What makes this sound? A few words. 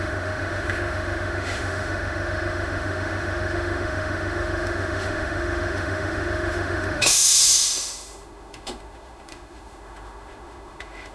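air compressor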